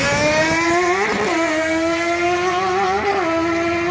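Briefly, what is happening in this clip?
Go-kart's 1000cc motorcycle engine at full throttle on a drag-strip launch.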